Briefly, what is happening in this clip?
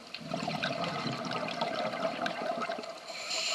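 Scuba diver breathing through a regulator underwater.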